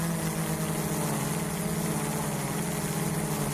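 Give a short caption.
Hubsan H109S quadcopter's motors and propellers running in flight, a steady buzzing drone with small shifts in pitch as it manoeuvres, heard through the drone's own onboard camera.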